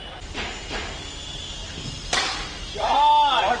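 A single sharp crack about two seconds in, followed near the end by a loud drawn-out voice calling out.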